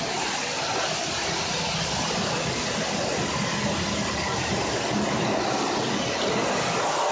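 Pressure washer jetting water against the inside of a stainless-steel kitchen exhaust hood, a loud, steady hiss of spray.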